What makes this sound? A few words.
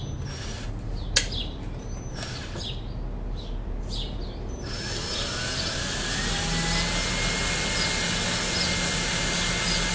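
power drill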